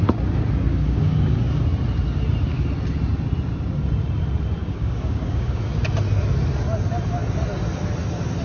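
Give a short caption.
Street traffic noise.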